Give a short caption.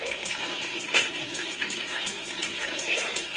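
Chicken frying in oil in a skillet, a steady sizzle with crackling, and a few sharp clicks.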